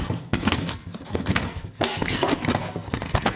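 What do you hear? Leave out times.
Cardboard being banged, scraped and torn at close range.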